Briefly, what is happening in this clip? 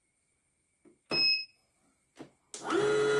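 E900 embroidery machine on a test run after its rotary hook was replaced. It runs briefly and stops.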